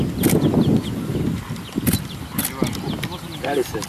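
Outdoor field sound on a golf course: a series of sharp clicks and knocks over a low, uneven rumble, with brief indistinct voices near the end.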